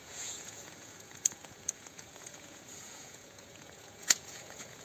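Hand pruning shears snipping through grapevine canes: three sharp clicks, two in quick succession about one and a half seconds in and the loudest about four seconds in.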